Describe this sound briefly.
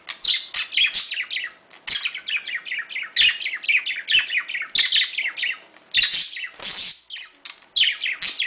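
Budgerigar warbling and chattering.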